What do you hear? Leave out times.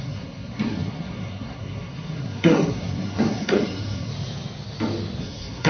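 Thick milky agar-agar mixture trickling and dripping from a tilted saucepan into a plastic container, while a spoon scrapes the pan. The spoon gives several short sharp taps against the stainless-steel pan.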